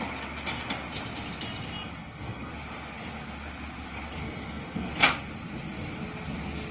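Diesel engines of two tracked excavators, a JCB and a Tata, running under digging load, with a few light knocks from their buckets and booms early on. There is one sharp, loud knock about four and a half seconds in.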